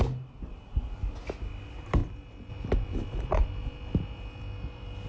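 Handling noise from a phone being picked up and carried: a loud knock right at the start, then a string of lighter knocks and bumps, over a faint steady hum.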